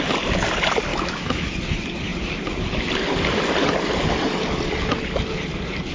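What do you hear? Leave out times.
Wind buffeting the microphone and small waves lapping at the shore, with a spinning reel being cranked as a jig is retrieved.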